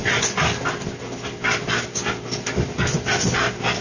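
A dog panting faintly, quick breaths at about three or four a second.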